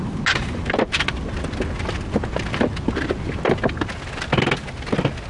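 Steel pipe clamps being handled and set on a glued-up timber cabinet: irregular knocks, clicks and clanks of metal on metal and wood. The loudest knock comes about half a second in, and a longer clatter comes about three-quarters of the way through.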